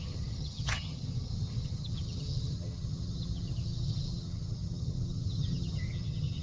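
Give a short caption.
Outdoor summer ambience.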